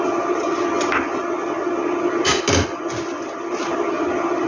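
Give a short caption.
Eggs sizzling as they fry in hot oil in a pan, with a steady low hum underneath. Several sharp clicks and taps of eggs being cracked and handled break in.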